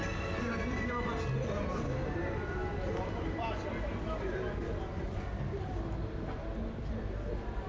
Rue des Faures, Bordeaux, France - Saturday night under covid-19
A walk in Bordeaux a saturday night.
8:00 p.m. applause. Almost empty streets. Only the poorer people are outside. 5 magpies.
Recorded with a pair of LOM Usi pro and Zoom H5.
40 minutes of recording cut and edited.
France métropolitaine, France, 4 April, 20:00